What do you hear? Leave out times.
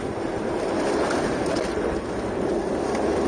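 TDI turbodiesel car driven hard through an autocross course, heard from inside the cabin: engine note rising and falling with throttle over tyre and road hiss on wet pavement, with a few sharp clicks.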